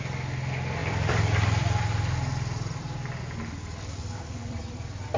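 A motor engine running steadily, swelling about a second in and then fading, as a vehicle passing by would. A short sharp sound comes near the end.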